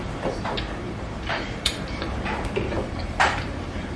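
Eating sounds from a seafood boil: a handful of short, scattered clicks and smacks, about six in all.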